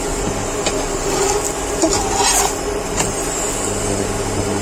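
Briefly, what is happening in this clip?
Steady electrical hum and whine of an induction cooktop heating a non-stick pan.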